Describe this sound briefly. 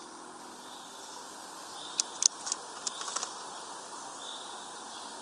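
Great tit bathing in a shallow plastic tray of water: many short splashes, flicks and taps against the plastic, scattered irregularly and sometimes in quick clusters, over a steady background hiss.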